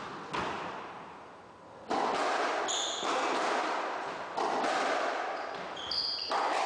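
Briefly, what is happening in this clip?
Squash rally.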